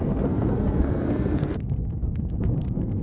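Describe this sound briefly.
Antonov An-124's turbofan engines rumbling as the jet comes in to land, with gusty wind buffeting the microphone.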